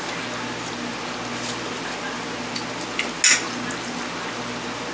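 Small table sounds of a meal: a few faint ticks as a cooked shrimp is peeled by hand, and one sharp click about three and a half seconds in, over a low steady hum.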